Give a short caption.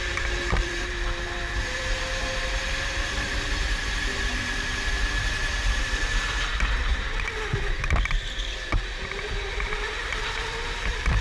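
Electric go-kart motor whining, its pitch rising and falling with speed through the corners, over a low rumble with occasional knocks.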